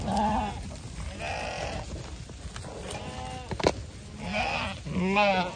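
Zwartbles sheep bleating, about five separate calls from the flock, several with a quavering, wavering pitch. A single sharp click sounds a little before four seconds in.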